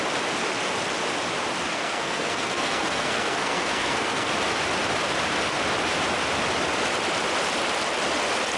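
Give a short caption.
Shallow Carpathian mountain river rushing over a stony bed, a steady loud rush of water.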